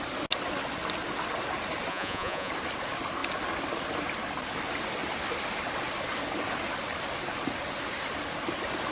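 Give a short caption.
Shallow stream running over rocks: a steady rush of water.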